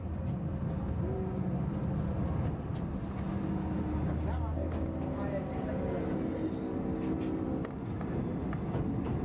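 Running noise of a moving diesel-hauled passenger train heard from inside a carriage: a steady rumble and wheel noise on the track. About three and a half seconds in, a steady diesel engine drone joins and lasts about four seconds.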